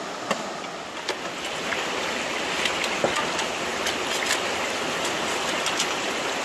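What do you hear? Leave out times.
Stream water running steadily.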